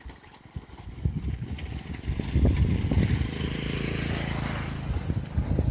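A motor vehicle passing close by, its engine and tyre noise swelling over a couple of seconds and easing off near the end, with wind buffeting the microphone in low thumps.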